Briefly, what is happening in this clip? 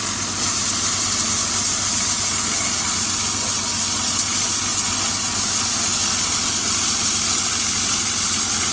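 Massey Ferguson 240 tractor's three-cylinder diesel engine running steadily under load as it drives a wheat threshing machine.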